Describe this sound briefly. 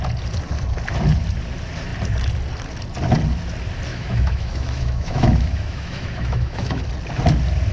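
Rowing shell under way at a steady stroke rate.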